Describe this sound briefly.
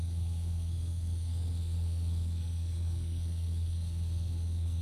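Single-engine Cessna's piston engine and propeller running as a steady, loud drone, heard from inside the cabin.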